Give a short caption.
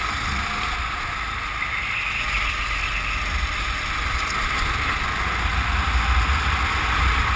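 Racing go-kart engine running hard at speed, its note swelling a few times, over a low rumble of wind on the microphone.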